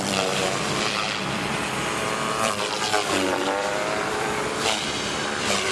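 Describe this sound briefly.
ALZRC Devil 420 electric RC helicopter flying aerobatics: its motor and rotor whine glides down and up in pitch again and again as the headspeed and blade load change, with swishes from the rotor blades.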